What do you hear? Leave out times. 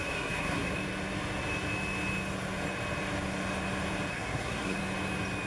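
Large Liebherr R974 crawler excavator's diesel engine running steadily under digging and swinging load.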